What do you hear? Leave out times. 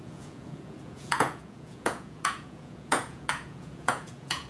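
Ping-pong rally: a ball clicking back and forth off the paddles and the table.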